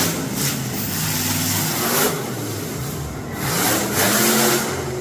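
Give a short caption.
Monster truck engines revving hard and easing off.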